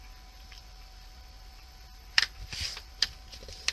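A sheet of printer paper handled on a table: a few sharp paper clicks and a brief rustle about halfway through as the folded-in-half sheet is opened out and pressed flat.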